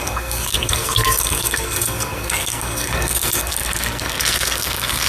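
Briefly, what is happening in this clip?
A wooden spoon stirring soy-sauce brine in a glass bowl to dissolve the sugar: irregular scrapes and taps of the spoon against the glass and the liquid sloshing.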